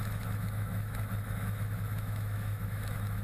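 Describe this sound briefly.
Motorcycle engine running on the move, picked up by a camera mounted on the bike.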